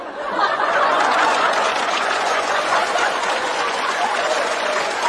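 Studio audience laughing and applauding, swelling about half a second in and then holding steady.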